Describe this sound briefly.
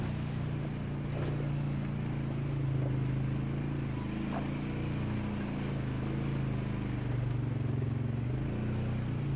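Polaris Sportsman 570 ATV's single-cylinder engine running at a steady low throttle while the ATV is ridden slowly, its pitch rising and falling slightly with small throttle changes. A few faint clicks are heard along the way.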